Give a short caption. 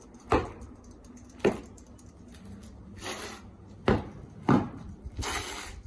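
Bajiquan form being practised on pavement: six sharp slaps and stamps of hands and feet, the later ones in quick pairs, with longer swishes and scuffs of clothing and shoes between them.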